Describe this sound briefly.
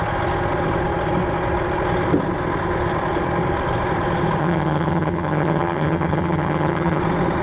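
Semi truck's Detroit Diesel 12.7 engine idling steadily.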